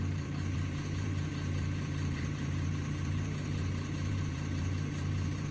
Sound effects > Vehicles
bus idle long
MAN/Solaris bus engine idling, interior.